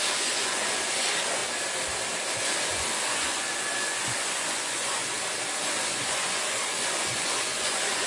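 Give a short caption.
Dyson V8 cordless handheld vacuum running steadily with a high-pitched whine as it sucks dust off a cloth vacuum filter.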